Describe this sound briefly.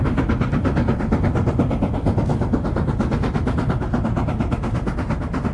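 Tkt48 steam tank locomotive's exhaust chuffing in rapid beats as it pulls away.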